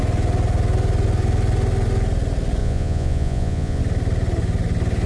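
Engine of the vehicle being driven, heard from on board as a loud, steady, pulsing low rumble.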